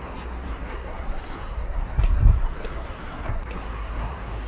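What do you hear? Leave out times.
Footsteps climbing a long flight of brick stairs.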